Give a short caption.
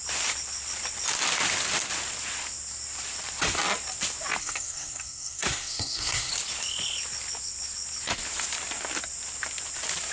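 A long-poled harvesting chisel striking the frond bases of an oil palm: a dozen or so sharp, irregular blows over a steady high insect drone.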